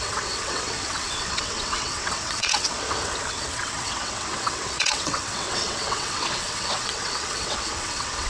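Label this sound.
camera shutter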